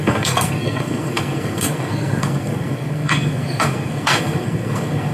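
Scattered clicks and knocks of a ring light and its tripod stand being handled and fitted together, about seven in all, the loudest a sharp knock a little past halfway, over a low steady hum.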